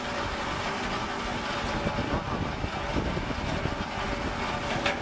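918-KOB copper wire stripping machine running with a steady mechanical noise while a wire is fed into it, with a quick run of sharp clicks near the end.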